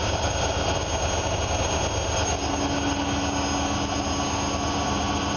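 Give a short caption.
Two front-loading washing machines, a Miele W5748 and a Whirlpool AWM 1400, both in their final spin at top speed (1600 rpm and 900 rpm): a loud, steady spin drone with a low hum and steady whining tones.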